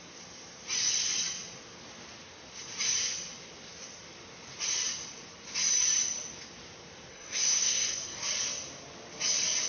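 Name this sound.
train wheels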